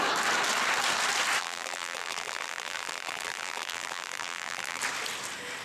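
Audience applause, steady for several seconds and dying away near the end.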